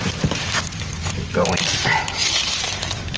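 Dry leaf litter and twigs rustling and crackling under a person crawling on hands and knees, in scattered short crackles, with a louder crack about halfway through.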